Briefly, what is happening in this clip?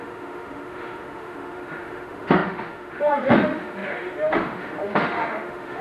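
Padded foam sparring sticks striking each other in a bout.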